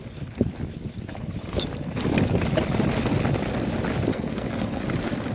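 Mountain bike rolling downhill, tyres and frame rattling over a rough stone track: a few separate knocks at first, then a steady, louder clatter from about two seconds in as the ground turns to packed stones.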